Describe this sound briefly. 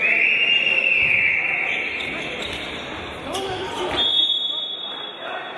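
Handball bouncing on a wooden court in a large, echoing sports hall during play.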